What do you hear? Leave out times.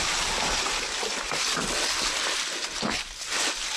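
Mountain bike tyres rolling and crunching over dry fallen leaves on a dirt trail, with a few sharp knocks as the bike rattles over roots and rocks.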